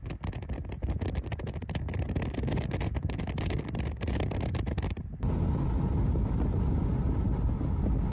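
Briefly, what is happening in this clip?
Steady road and wind noise of a car driving at highway speed, heard from inside.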